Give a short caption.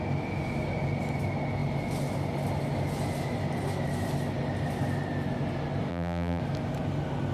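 Inside a BTS Skytrain car running on elevated track: a steady rumble and hum.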